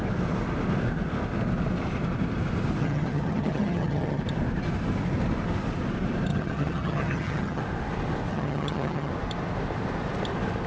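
Steady road and wind noise inside a moving car, heard through an open side window: the rush of the car travelling at road speed, strongest in the low rumble.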